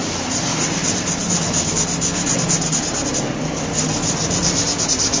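Black marker scribbling on paper in quick back-and-forth strokes: a faint, rapid scratching that repeats steadily.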